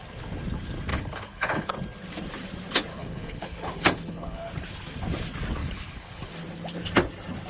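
Wind buffeting the microphone over the low, steady rumble of a boat on open water, with a faint low hum coming and going. A few sharp clicks stand out, three of them at wide intervals.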